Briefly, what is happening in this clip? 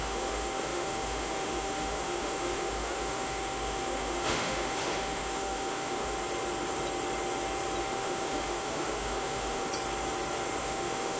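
Large DC motor running steadily.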